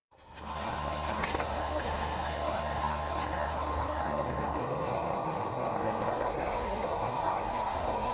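Steady, loud rumble of an idling vehicle engine, with a deep low hum that drops away about five seconds in.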